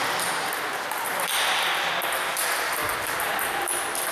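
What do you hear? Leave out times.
Table tennis balls clicking off bats and tables, many tables in play at once in a large sports hall.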